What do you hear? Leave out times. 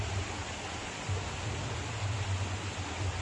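Waterfall splashing steadily, an even rush of falling water, with a low rumble that comes and goes.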